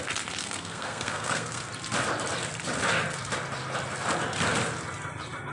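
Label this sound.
garden hose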